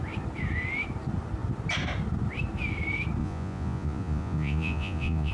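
Alexandrine parakeet vocalizing in its high, whistle-like voice: two drawn-out calls about a second and two and a half seconds in, with a short, loud harsh call between them, then a quick run of about five short chirps near the end.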